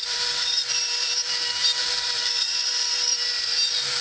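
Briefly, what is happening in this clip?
CNC router spindle running with a steady high whine while its cutter mills a spoked wheel out of hardwood.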